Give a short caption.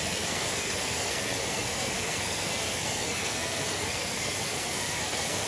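Heavy rain falling steadily on paved ground: an even, unbroken hiss of drops and splashing.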